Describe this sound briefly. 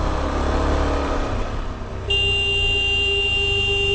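KTM 390 Adventure motorcycle's horn honked repeatedly, warning oncoming traffic on blind bends of a narrow single-lane road.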